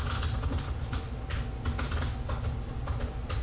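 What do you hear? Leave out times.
Typing on a computer keyboard.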